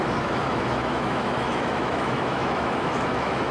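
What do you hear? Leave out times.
GO Transit bilevel commuter train running past, pushed from the rear by its MP40PH-3C diesel locomotive. It makes a steady rumble of wheels on track.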